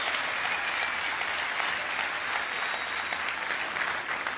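Large audience applauding, the applause dying down near the end.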